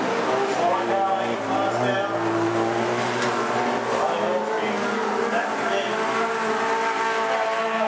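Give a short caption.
Several junior sedan speedway cars' four-cylinder engines running flat out around a dirt track, pitches rising and falling as the cars power through the turns and down the straights.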